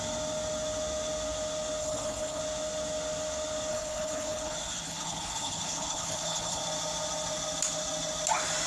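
Jones & Shipman 540AP surface grinder running with a steady hum and whine from its motor and spinning wheel. Near the end come two sharp clicks as the two-speed main motor's selector switch is turned, followed by a short rising tone.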